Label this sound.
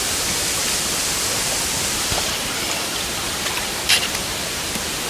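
wind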